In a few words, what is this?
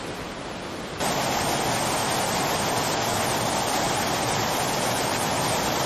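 floodwater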